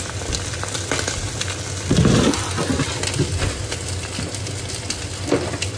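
Egg and diced hot dog frying in a pan: a steady sizzle with short crackles. A louder, low knock comes about one and a half seconds in.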